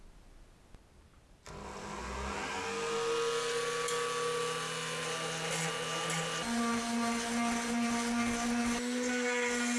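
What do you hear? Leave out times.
Handheld rotary tool (Dremel) running with a small bit pressed against a rivet head on a pressed-steel toy body, grinding it out for disassembly.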